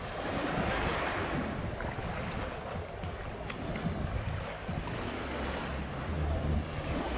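Surf washing onto a sandy beach, a hiss that swells about half a second in, with wind rumbling on the microphone.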